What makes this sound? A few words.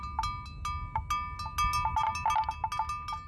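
animal bell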